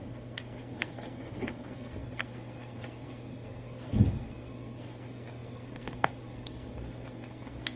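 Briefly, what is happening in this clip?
A rabbit crunching and gnawing on an almond: irregular sharp crunches scattered throughout, over a steady low hum.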